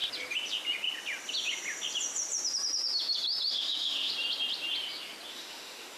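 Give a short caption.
Birds singing.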